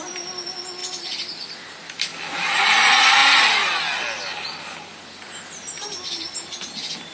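Hand-held electric heat gun blowing steadily, with birds chirping. About one and a half seconds in there is a sharp click, then a louder rushing sound swells and fades over about two seconds.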